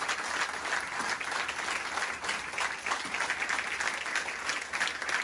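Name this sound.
applause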